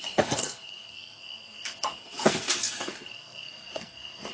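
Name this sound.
engine heads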